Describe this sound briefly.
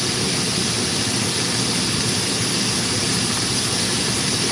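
Sliced onions and carrots sizzling in soy sauce in a wok over a high gas flame, a steady hiss.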